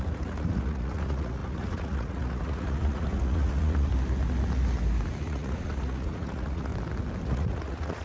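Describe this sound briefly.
Steady rain falling on wet city pavement, an even hiss.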